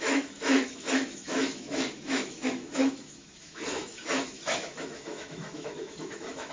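A small brush scrubbing a wet robot-vacuum mop cloth back and forth, about two to three rasping strokes a second, with a short pause about three seconds in and a couple more strokes after. Tap water runs underneath, heard most plainly once the scrubbing stops near the end.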